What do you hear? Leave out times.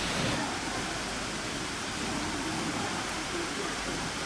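Steady rushing-water noise, loud and even.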